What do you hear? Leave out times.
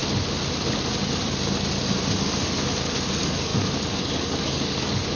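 Heavy rain pouring steadily on a car's roof and windshield, heard from inside the car as a dense, even hiss.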